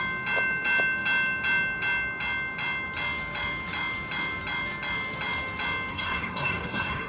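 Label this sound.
crossing bell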